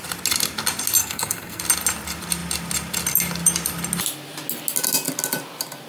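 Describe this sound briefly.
Aluminium angle brackets and small screws clinking and tapping against a washing machine motor's casing and each other as they are handled and fitted: irregular sharp metallic clicks.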